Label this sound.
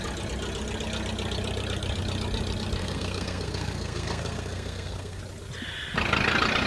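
tractor engine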